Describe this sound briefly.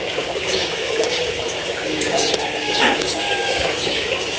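Kittens meowing a few times.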